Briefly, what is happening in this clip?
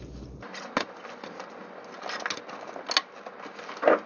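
A fabric shoulder bag being unpacked: soft rustling of the bag and a series of quiet knocks and taps as notebooks, folders and a pencil case are set down on a desk.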